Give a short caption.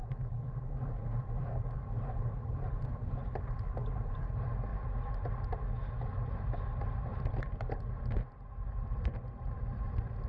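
Wind buffeting the microphone of an action camera on a racing bicycle riding fast in a pack, with a steady rumble of road and tyre noise and a faint steady whine underneath.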